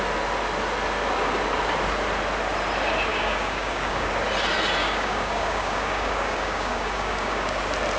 L'Aquila, Piazza Chiarino - 42.35307, 13.39895
L'Aquila AQ, Italy